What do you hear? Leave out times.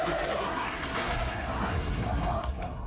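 Roller coaster train rolling out of the station and picking up speed.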